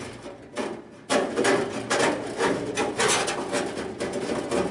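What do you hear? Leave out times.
A metal scraper rasping against the steel inner panel of a truck door in irregular strokes with short pauses.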